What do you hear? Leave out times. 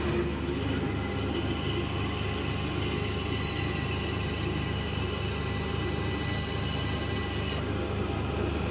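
Bandsaw running and cutting through a small ash log drawer blank: a steady machine noise whose cutting sound changes a few times as the blade works through the wood.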